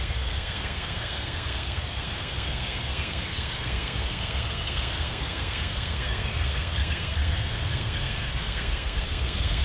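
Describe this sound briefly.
Outdoor ambience.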